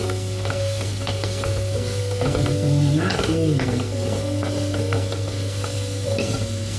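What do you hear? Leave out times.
Pork and vegetables stir-frying in a pan: steady sizzling, broken by frequent scrapes and clicks of a cooking utensil against the pan as the food is stirred.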